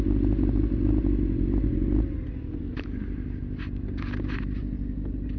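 Motorcycle engine running steadily at low revs, dropping off about two seconds in, with scattered clicks and scrapes and a sharp knock near the end.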